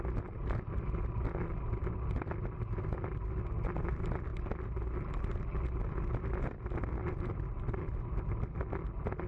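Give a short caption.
Steady rumbling noise of a moving bicycle ride: wind on the microphone and road noise, with frequent small clicks and rattles.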